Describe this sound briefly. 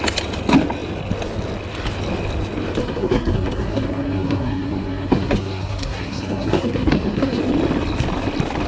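Kona mountain bike riding along a dirt trail: steady rolling noise from tyres and drivetrain, broken by clattering knocks.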